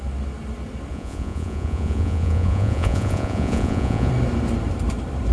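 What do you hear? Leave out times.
Ford Crown Victoria's V8 and road noise heard from inside the car as it pulls away from a stop.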